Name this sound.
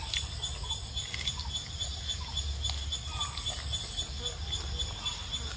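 insects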